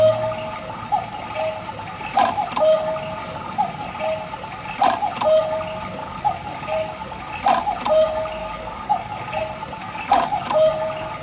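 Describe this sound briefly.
CùCùRùKù battery quartz cuckoo clock striking.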